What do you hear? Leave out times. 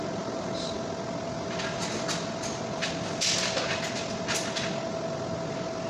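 Steady mechanical hum.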